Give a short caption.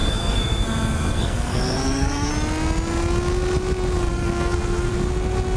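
FPV model aircraft's motor and propeller whining steadily, heard from on board over a constant rush of air.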